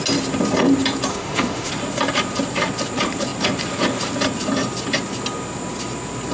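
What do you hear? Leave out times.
Steel mower blade being worked onto its blade adapter and mounting bolt by hand.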